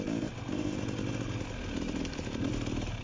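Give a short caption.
Off-road motorcycle engine under way, revving up and down in repeated bursts of throttle as the bike climbs a rough dirt and rock trail.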